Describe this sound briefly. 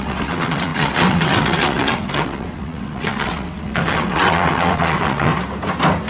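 JCB tracked excavator's diesel engine running steadily under load, with repeated irregular clanks, scrapes and rattles as the bucket digs and drags soil and stones.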